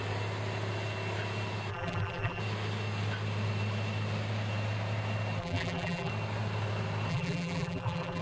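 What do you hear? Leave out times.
Large articulated diesel tractors, a Rába 300 and a Kirovets K-701, running steadily under load while pulling ploughs, with a strong low engine hum.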